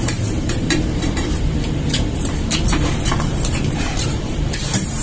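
Light, irregular clatter and clicks of tableware: cutlery and dishes being handled.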